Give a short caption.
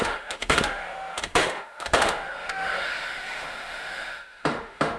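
A cordless framing nailer fires nails into a 2x4 stud.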